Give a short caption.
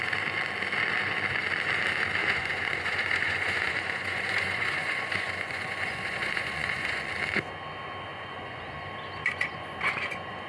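Stick (MMA) welding arc from an AP Welding MMA-400 inverter welder.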